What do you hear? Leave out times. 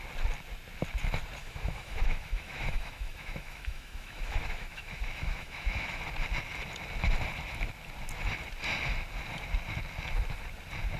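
Steady rush of river water over rocks, with wind buffeting the microphone and irregular thumps of footsteps on loose stones.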